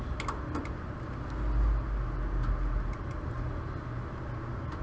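Test-lead wires and their connectors being handled and moved on a furnace control board: a few small sharp clicks, two just under half a second in and one near the end, and a low handling thump about one and a half seconds in, over a steady low hum.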